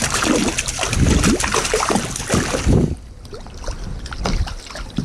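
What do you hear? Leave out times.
Water splashing as a small hooked jack pike thrashes at the surface beside a kayak and is landed by hand.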